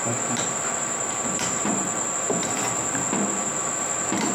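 Silicone spatula turning and fluffing cooked rice in a nonstick pan: light scraping with a few soft taps against the pan. A steady high-pitched whine runs underneath.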